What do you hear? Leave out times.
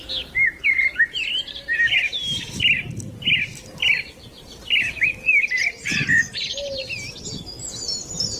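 Small birds chirping repeatedly, with a quick trill now and then.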